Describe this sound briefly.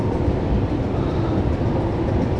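Mall escalator running: a steady low rumble and hum from the moving steps and handrail.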